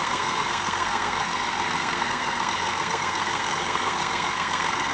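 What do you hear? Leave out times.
A pump truck's 600 HP John Deere diesel engine running at a steady speed.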